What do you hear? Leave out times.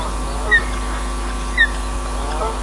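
Ospreys calling at the nest.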